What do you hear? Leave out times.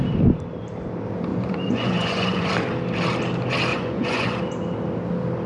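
Shimano Stradic 3000 spinning reel being cranked to work a jig.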